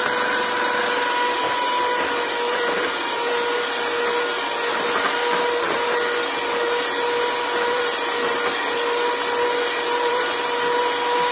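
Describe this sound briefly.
Electric hand mixer running steadily with a constant motor whine as its beaters work through thick cake batter.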